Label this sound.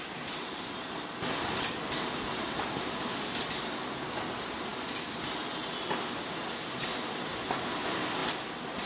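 laminating machine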